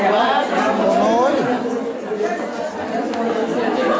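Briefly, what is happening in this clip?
Many people talking at once: a dense, steady murmur of overlapping conversation from a crowd of guests in a room.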